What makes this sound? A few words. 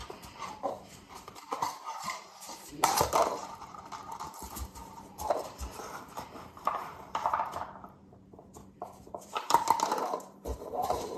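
paper cups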